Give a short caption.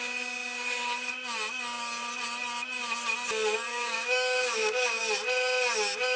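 Bench grinder fitted with a buffing wheel, running while aluminium drill parts are pressed against it for polishing. Its steady whine dips in pitch and recovers again and again as each part is loaded onto the wheel.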